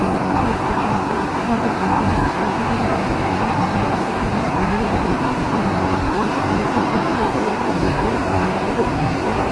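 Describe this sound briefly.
Steady rushing noise of wind and sea surf breaking along the reef, even and unbroken.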